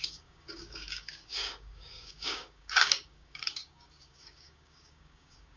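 A thin metal nameplate being slid and scraped across the metal table of a sheet embosser: a series of short scrapes and clicks, the loudest about three seconds in and another near the end.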